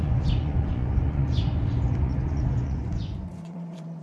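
A bird chirping, three short falling chirps about a second apart, over a steady low outdoor rumble. About three and a half seconds in the rumble cuts off abruptly, leaving a quieter steady low hum with faint ticking.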